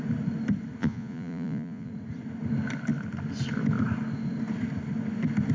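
Computer keyboard being typed on: scattered keystrokes, with two sharp clicks about half a second in and lighter taps later, over a low steady hum.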